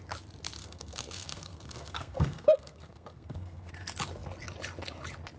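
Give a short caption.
Crisp, flaky croissant being bitten and chewed close to the microphone, with repeated crunching and crackling.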